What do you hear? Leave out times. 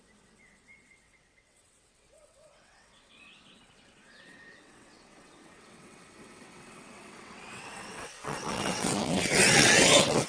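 Traxxas Maxx RC monster truck's brushless electric motor whining higher as it speeds up and closes in.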